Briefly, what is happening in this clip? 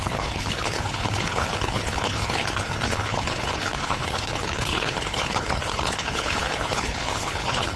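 Steady rain falling, a dense patter of drops over a low rumble.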